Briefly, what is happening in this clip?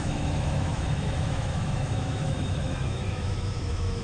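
Steady low rumble of a LiAZ 5292.22 city bus under way, heard from inside the passenger cabin: engine and road noise.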